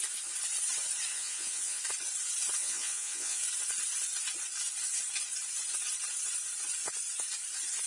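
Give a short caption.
Cut okra pieces sizzling steadily as they fry in hot oil in a non-stick frying pan, with frequent short clicks and scrapes of a spatula stirring and turning them.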